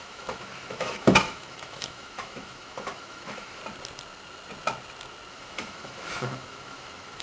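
Red bench vise being cranked down to crimp a terminal onto a heavy wire: scattered sharp metallic clicks and ticks from the handle and jaws, the loudest about a second in.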